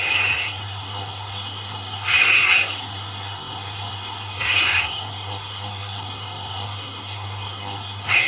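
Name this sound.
bench grinder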